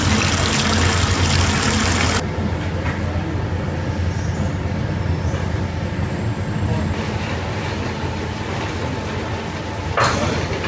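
Freshly crushed grape juice pouring in a stream onto foaming juice, a steady splashing rush over a low hum, which cuts off abruptly about two and a half seconds in. After that only the low hum remains, broken near the end by a single sharp knock.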